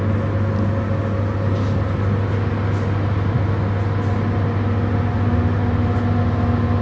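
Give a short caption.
Diesel engine of an OSE ADtranz/Bombardier DE 2000 locomotive running with a steady drone, heard close up at the coupling to the first coach.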